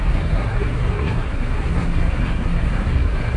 Sec., Minsheng E. Rd., Zhongshan Dist. - Walking on the road
Environmental sounds, Walking on the road, Motorcycle sound, Traffic Sound, Binaural recordings, Zoom H4n+ Soundman OKM II
Taipei City, Taiwan